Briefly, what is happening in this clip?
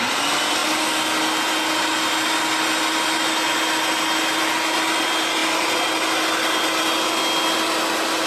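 Electric food processor chopping a bowl of sautéed mushrooms, peppers, kale and walnuts. After a few light clicks.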